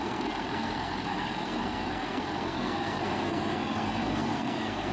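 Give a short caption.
John Deere 4320 tractor's diesel engine running steadily.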